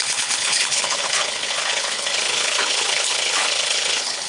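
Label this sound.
power hammer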